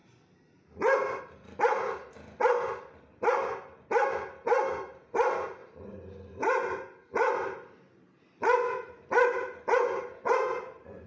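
Labrador-type dog barking in a rapid series: about a dozen loud barks in two runs, with a short pause between them.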